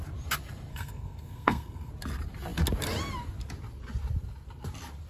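Footsteps and several clicks and knocks as a brass doorknob is turned and an exterior door is opened, with a short squeak about two and a half seconds in, over a steady low rumble.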